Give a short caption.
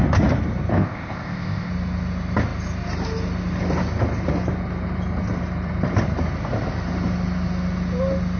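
Rear-loading refuse truck with Terberg OmniDEL bin lifters running as wheelie bins are raised and tipped into its Heil Powerlink hopper: a steady mechanical hum from the truck, broken a few times, under repeated knocks and bangs of the plastic bins against the lifter and body.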